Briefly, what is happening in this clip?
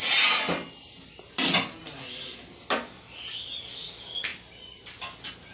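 Kitchen clatter while rotis are rolled: irregular knocks and clinks of steel vessels and a wooden rolling pin and board.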